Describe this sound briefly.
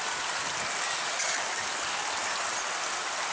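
Steady rushing noise of running water.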